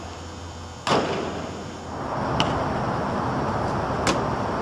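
A football smacks into a receiver's hands about a second in, a sharp catch that echoes in the indoor training hall. Then a steady rushing noise takes over, with two light knocks.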